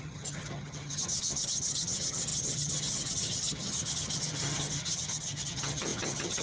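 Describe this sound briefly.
Hand sanding with sandpaper along the edge of a fiberglass door, rapid back-and-forth rubbing strokes over hardened gelcoat-and-calcium-powder putty.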